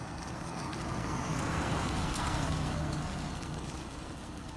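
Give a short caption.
A car passing by.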